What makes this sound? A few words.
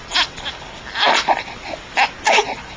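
baby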